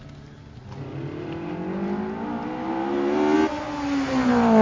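A motor vehicle engine speeding up, its pitch rising for a few seconds, then dropping abruptly and falling away as it passes, growing louder toward the end.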